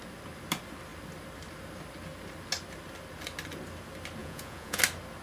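Precision screwdriver turning small screws out of a DSLR's plastic body: scattered light clicks and ticks, the loudest a quick double click about four and a half seconds in.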